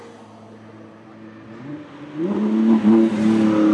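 2017 Ford GT's 3.5-litre twin-turbo EcoBoost V6 accelerating hard as the car passes. The engine runs fairly quietly at first, then about two seconds in the exhaust note jumps sharply in loudness and rises in pitch. It dips briefly and then holds a loud, steady note.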